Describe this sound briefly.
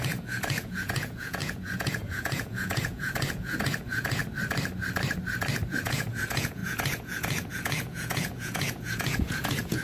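Four-column reversing model steam engine running steadily in reverse on low-pressure air of about 2.5 psi, each stroke giving a short beat in an even, rapid rhythm. It makes a little more noise in this direction.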